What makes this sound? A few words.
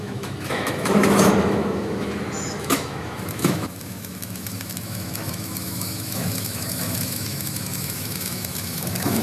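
hammer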